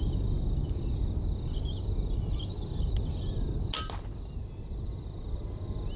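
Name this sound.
air rifle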